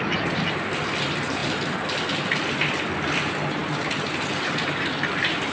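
Steady rush of running water gushing without a break.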